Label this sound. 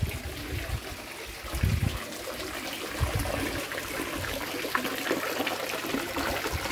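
fountain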